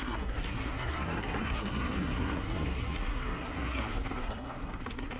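Wind buffeting the mic and mountain-bike tyres rumbling over rock on a fast descent, with scattered sharp clicks and knocks from the bike rattling. It eases off near the end.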